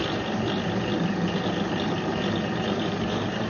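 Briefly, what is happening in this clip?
Belt-driven rice-dough kneading machine running steadily, its paddle churning cooked rice dough in a metal bowl, with scattered clicks and knocks.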